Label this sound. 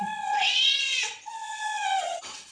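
cat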